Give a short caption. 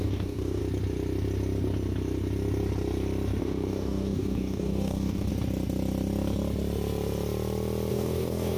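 M2R 125 pit bike's single-cylinder four-stroke engine starting from cold on choke: a few knocks.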